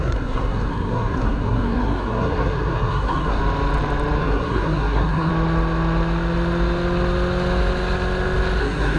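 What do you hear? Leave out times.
Sportbike engine running hard at track speed, its pitch falling and rising with throttle and gear changes, over a steady low rush of wind.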